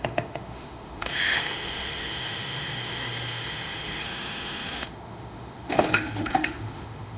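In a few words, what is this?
milk frother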